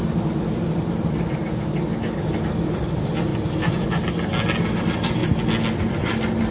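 Cable car haul rope running over the sheaves of a support tower, a steady low hum. A light rattle comes about halfway through, as a gondola passes over the tower.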